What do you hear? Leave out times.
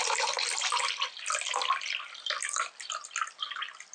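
Water poured from a bottle into a drinking glass.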